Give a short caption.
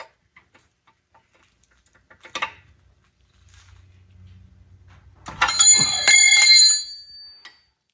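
Metal hand tools clinking and knocking while torque converter nuts are worked loose.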